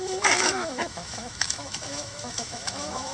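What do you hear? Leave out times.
A flock of backyard chickens, mostly hens, clucking and calling over one another in many short overlapping calls, with a few sharp taps scattered through.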